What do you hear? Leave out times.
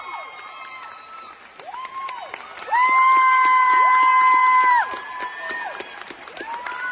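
Spectators cheering and clapping as a gymnastics routine ends.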